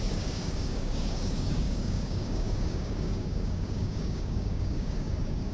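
Steady wind buffeting the microphone over the rush of rough, breaking sea alongside a container ship.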